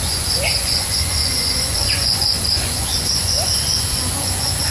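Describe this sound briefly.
Tropical forest ambience: insects trilling in short repeated pulses, with scattered short rising bird calls.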